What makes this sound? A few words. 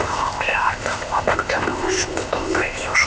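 whispering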